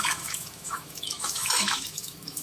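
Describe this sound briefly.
Hands squishing and kneading chicken pieces in a yogurt and spice marinade in a steel bowl: irregular wet squelches with a few sharper clicks.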